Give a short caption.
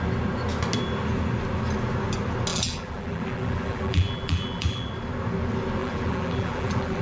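Steady drone of the coal forge's blower, with a few sharp clinks of tongs and metal.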